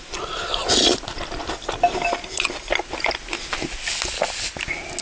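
Close-miked eating sounds: wet mouth smacks, clicks and sips as creamy mushroom soup is taken from a wooden spoon. A paper napkin rubs across the mouth about four seconds in.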